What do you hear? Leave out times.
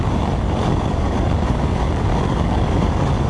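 Car driving at highway speed: a steady, loud rush of wind and road noise with engine drone, heaviest in the low end and unchanging throughout.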